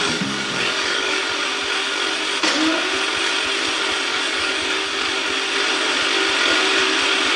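A motor-driven machine running steadily with a whine and a grinding noise. About three seconds in, the whine dips briefly with a click, then comes back to pitch.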